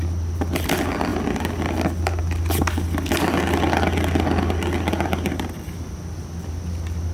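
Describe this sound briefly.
Maine Coon kitten playing.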